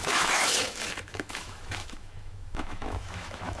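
Gift-wrapping paper crinkling and tearing as a present is unwrapped, loudest in a burst near the start, then softer rustles and a few small clicks.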